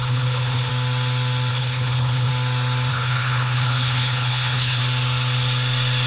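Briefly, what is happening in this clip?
CNC milling machine's spindle turning an 8 mm end mill at 7,500 rpm through P20 mould steel in light 0.3 mm finishing passes.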